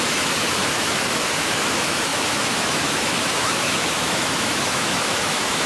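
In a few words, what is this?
river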